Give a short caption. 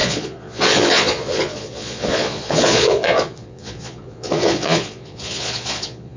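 A cardboard box being opened by hand: flaps pulled open and scraping.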